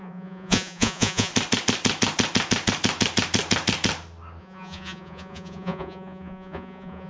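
An M9-style gas blowback airsoft pistol fired in a fast string of around two dozen shots, about nine a second, for some three seconds. A few faint clicks of handling follow over a low steady hum.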